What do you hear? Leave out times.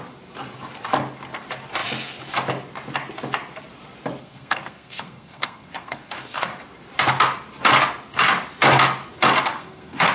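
Wooden knocks and clunks from a model boat hull being handled on a workbench: a scattering of sharp knocks.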